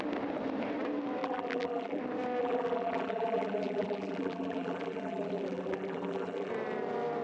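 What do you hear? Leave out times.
A pack of Le Mans prototype race cars, V8-engined, running flat out, their engine notes overlapping. Each note climbs and drops back as the cars shift up through the gears, and some fall in pitch as cars pass.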